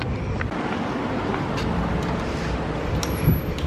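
Steady outdoor noise of road traffic with wind on the microphone, and a brief thump near the end.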